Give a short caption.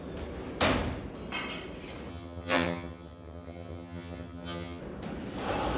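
Multi-head sequin embroidery machine.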